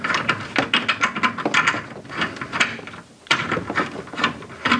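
Irregular clicks and scrapes of hands working the vacuum hose's threaded fitting onto a freeze dryer's vacuum port, with a brief lull about three seconds in.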